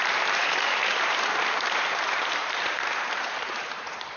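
Concert audience applauding, a dense patter of many hands clapping that fades away toward the end.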